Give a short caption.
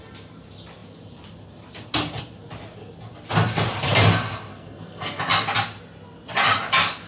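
Kitchen containers and utensils being handled.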